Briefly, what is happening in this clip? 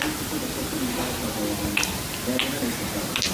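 Plastic beads on a baby's rattle toy clacking as the baby shakes and waves it.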